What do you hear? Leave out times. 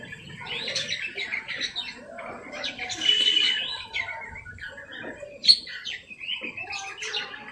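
Birds chirping and calling.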